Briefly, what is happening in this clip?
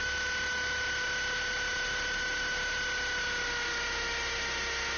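MJX F45 RC helicopter's motor and rotor whining, heard from its on-board camera over a steady hiss. The whine's pitch slides up and down.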